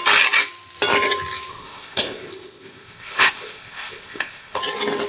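Metal spoon stirring jujube pieces frying in oil in a black wok: scrapes against the pan about once a second over a steady sizzle, with one sharp clink a little after one and a half seconds in.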